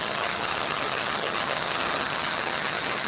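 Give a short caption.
Waterfall pouring down a rock face into a pool: a steady, unbroken rush of falling water.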